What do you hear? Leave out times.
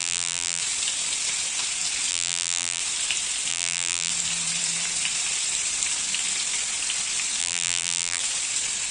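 Steady hiss with faint scattered crackles, like food sizzling.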